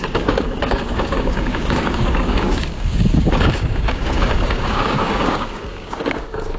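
Mountain bike ridden fast down a dirt forest trail: tyres rolling over the ground with rapid clicks and rattles from the bike, over a low rumble, easing off near the end.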